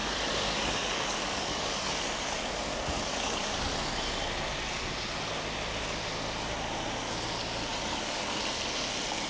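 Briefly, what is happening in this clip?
Street traffic on a wet road.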